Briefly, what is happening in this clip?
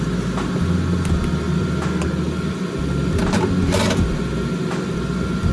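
A spatula stirring and scraping in a frying pan of simmering soft-tofu stew.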